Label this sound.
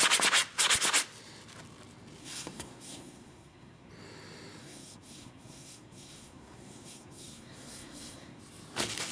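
hand sanding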